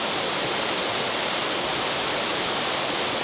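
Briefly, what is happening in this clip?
Kaen Falls waterfall rushing steadily: an even hiss of falling water that holds the same level throughout.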